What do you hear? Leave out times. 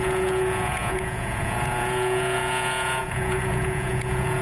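Spec Miata race car's four-cylinder engine and exhaust running hard at racing speed, heard from the car's rear, with revs climbing and dropping again and again through gear changes and corners.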